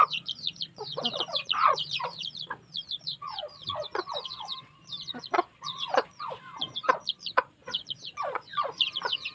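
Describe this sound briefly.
Chickens in a coop with a red junglefowl rooster, clucking and calling in short, quick notes throughout.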